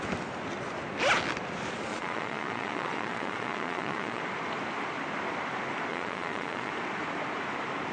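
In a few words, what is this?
zipper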